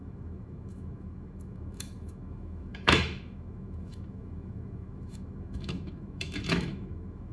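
Small hand tools being handled on a wooden tabletop: scattered light clicks and taps, with one sharper clack about three seconds in and a short cluster of clicks near seven seconds.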